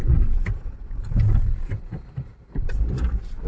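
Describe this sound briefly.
Inside a car cabin, a car driving slowly along a rutted dirt lane.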